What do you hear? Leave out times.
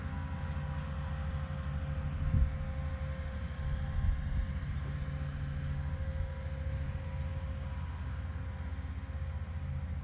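Heavy-equipment diesel engine running at a steady speed.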